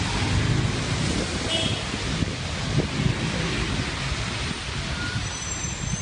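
Road traffic on a rain-soaked street: cars and a city bus passing, engines running and tyres swishing on the wet road over a steady hiss.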